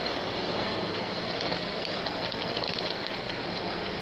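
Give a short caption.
HO-scale model freight train rolling past on layout track: a steady whir with scattered sharp little clicks of the wheels over rail joints and turnouts.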